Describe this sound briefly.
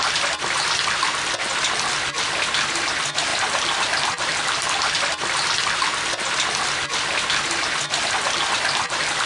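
Steady trickling running water, like a small stream or fountain.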